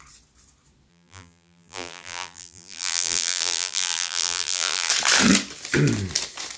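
Plastic wrapper of a Topps Pro Debut baseball card pack torn open and crumpled by hand. After a few faint handling ticks, dense crinkling sets in about two and a half seconds in and lasts some three seconds.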